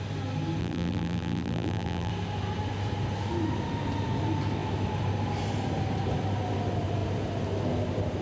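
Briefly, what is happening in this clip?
Hanoi Metro Line 2A train pulling out of an elevated station, heard from inside the car.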